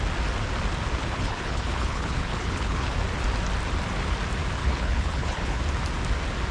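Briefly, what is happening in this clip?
Steady rain falling: an even hiss of drops with a low rumble underneath.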